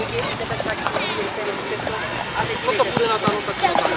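Several voices calling and shouting over one another, with a few sharp knocks scattered through.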